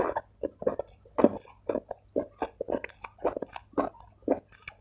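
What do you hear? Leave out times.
Close-up chewing and crunching of food: rapid, irregular crunches and wet chewing as raw vegetables such as long beans and green chilies are bitten and eaten with rice.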